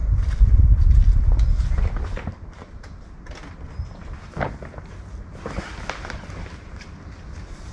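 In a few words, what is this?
wind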